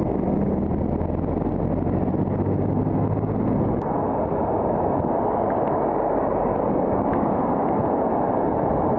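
Steady wind rush on the microphone of a moving bicycle, with the hum of an overtaking box lorry's engine fading out about three and a half seconds in as the lorry pulls away ahead.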